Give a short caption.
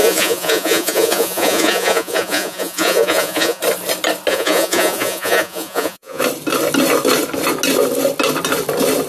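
Whole spices being dry-roasted in a nonstick pan.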